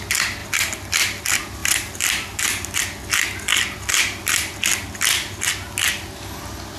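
Hand-twisted black pepper grinder grinding, its mechanism clicking about two and a half times a second for some six seconds. Near the end comes one louder knock as the grinder is set down on the wooden table.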